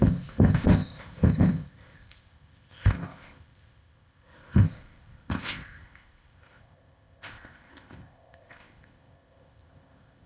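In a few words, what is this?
feed trough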